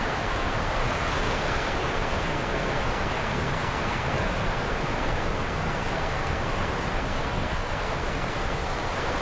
Soundscapes > Nature
Recorded 15:14 03/01/26 A bit before the viewpoint whose promontory separates the waves to the right and left of the cliff. After the first runner passes, a common cicada or grasshopper I can’t identify begins sounding. At the end a couple of runners stop to take photos. Also a sparrow calling now and then. Zoom H5 recorder, track length cut otherwise unedited.